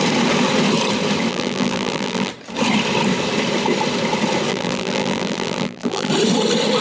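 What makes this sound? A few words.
food processor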